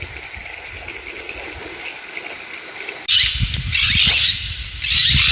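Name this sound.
wind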